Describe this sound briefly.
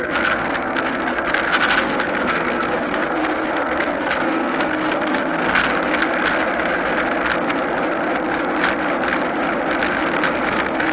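Steady rushing wind and road noise from an action camera on a racing bicycle riding at speed, with a few brief knocks.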